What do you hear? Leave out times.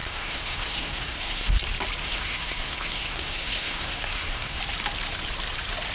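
Steady rushing noise of running water.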